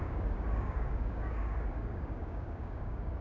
South Bank, London - Birds Crowing and Cawing
Birds and the drone of the city.
London, UK